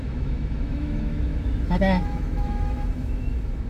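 Steady low rumble inside the cabin of a stopped car, typical of its engine idling.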